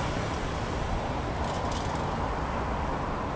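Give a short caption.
Road traffic.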